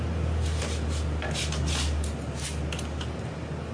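Hand tools clinking and scraping on the metal parts of a scooter engine as the carburettor end is fitted up: short, irregular taps and rubs over a steady low hum.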